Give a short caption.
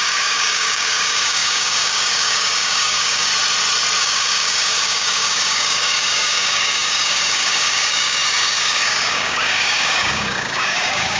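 Off-road 4x4 engine running.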